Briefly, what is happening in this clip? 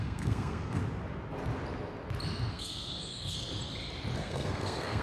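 A basketball bouncing on a hardwood gym floor, with players' voices and sneaker noise echoing in a large hall.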